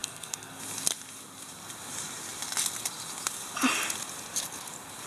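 Leafy garden plants and flower stems rustling and crackling as flowers are picked by hand, with scattered small clicks and a louder crackle about three and a half seconds in.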